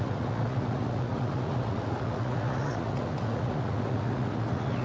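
Steady low hum with an even rushing noise behind it, with no break or change, from the room or its sound system.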